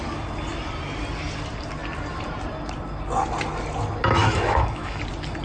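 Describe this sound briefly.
Wet, sticky sounds of ribbon pasta in a creamy pesto sauce being lifted and tossed in a frying pan with a wooden spoon and spatula, in a few short bouts.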